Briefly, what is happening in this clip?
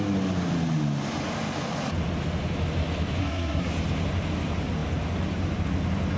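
Cars and trucks driving through deep floodwater on a street, engines running over splashing water.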